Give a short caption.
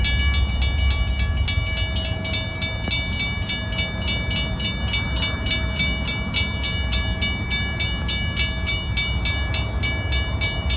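Railroad crossing warning bell ringing steadily and rapidly at an activated crossing, with a low rumble underneath.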